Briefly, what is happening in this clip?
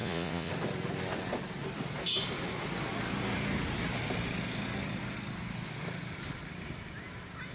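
Outdoor background of voices and a steady low traffic or engine hum.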